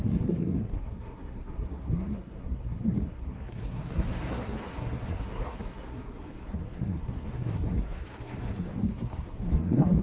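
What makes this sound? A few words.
sea waves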